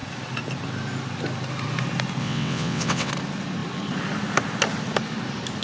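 A steady low motor hum that grows stronger about one and a half seconds in, with a few sharp clicks around the middle and near the end.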